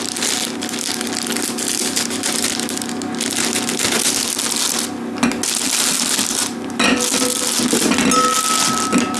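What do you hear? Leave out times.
Close-up crinkling of a plastic bag of new potatoes as it is opened and handled, with potatoes knocking into a stainless steel bowl.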